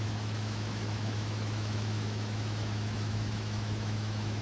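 Boat under way: a steady low engine hum under a constant rush of wind and water noise, unchanging in level.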